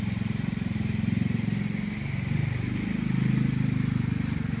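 An engine running steadily, its pitch shifting briefly about two seconds in.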